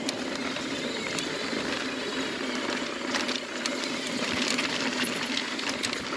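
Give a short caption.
Mountain bike descending a dirt trail.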